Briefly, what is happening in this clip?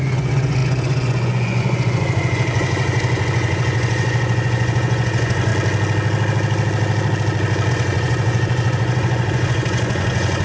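Hennessey Venom GT's twin-turbo V8 idling steadily and loud, with a steady high whine above the engine note.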